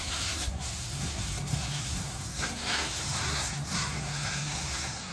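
Pressure washer spraying water onto a truck wheel and tyre, a steady motor hum under the hiss of the spray; the hum stops just before the end.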